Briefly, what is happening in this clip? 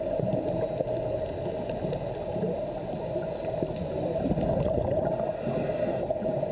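Underwater sound picked up by a camera on a scuba dive.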